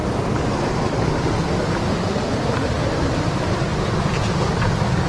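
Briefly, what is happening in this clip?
Steady rush of water pouring over a check dam's spillway, with wind buffeting the microphone.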